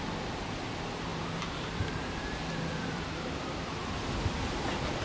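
Steady background hiss with a faint low hum, a faint tone that slowly rises and falls in pitch through the middle, and one soft click about one and a half seconds in.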